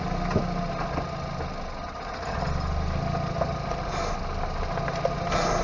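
Hyundai Avante MD front wheel turning on the road, heard from inside the wheel well: a steady low rumble of tyre and road with a steady hum over it. The hum is taken to be a worn front hub bearing.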